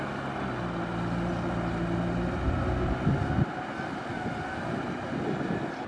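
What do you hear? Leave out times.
Kubota M6040SU tractor's four-cylinder diesel engine working under load, pulling a cultivator through deep mud and water.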